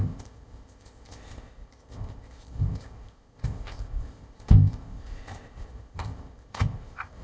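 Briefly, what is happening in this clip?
Irregular light clicks, taps and low thumps from hands working at a desk: graded and top-loaded sports cards in plastic holders being set down and stacked, and keyboard typing.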